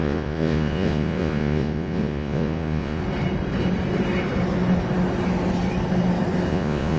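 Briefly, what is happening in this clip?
Two BNSF diesel-electric locomotives at the rear of a loaded coal train rolling past at a steady pace: a steady low engine hum over continuous rail and wheel noise, with a faint high tone coming and going.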